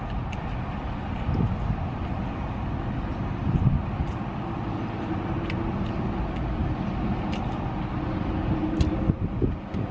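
Steady low rumble of a vehicle heard inside a car cabin, with a faint hum joining in for a few seconds after the middle. A few faint clicks of chewing sound over it.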